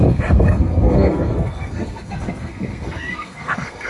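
A dog barking and yipping a few times, with a longer whining yip about three seconds in, among the voices of people nearby.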